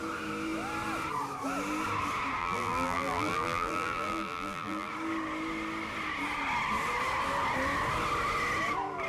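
A BMW 3 Series drift car spinning donuts, its tyres squealing in one long unbroken screech. Beneath the squeal, the engine revs up and down.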